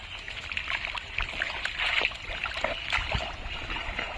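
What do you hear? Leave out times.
Wet mud and shallow muddy water squelching and sloshing as a person wades and digs through it by hand, with scattered small splashes.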